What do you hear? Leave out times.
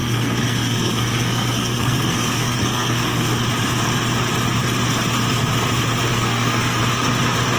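Crown MCH PJ-2000 Star combine harvester running steadily under load as it cuts and threshes standing corn: a constant engine drone with machinery noise over it.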